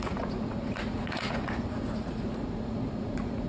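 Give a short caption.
A cardboard box being opened and a car charger unwrapped from its plastic bag by gloved hands: scattered short crinkles, taps and clicks, irregular and faint.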